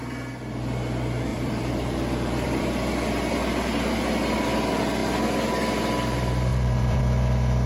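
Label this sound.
tractor engine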